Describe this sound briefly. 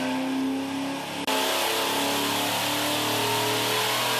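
Chevy 307 small-block V8 running flat out on an engine dyno, pulled toward 5,500 rpm on its stock valve springs. It is heard first through the control-room window.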